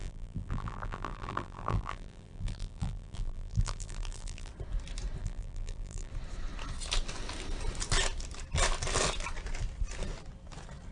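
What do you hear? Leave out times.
Foil trading-card pack wrapper being torn open by hand and crinkled, faint rustling tears in several spells.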